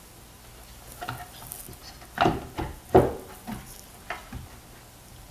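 Handling noise from fitting the rear amplifier panel back into a Yamaha HS7 monitor's cabinet: a string of short knocks and scrapes, the two loudest close together around the middle.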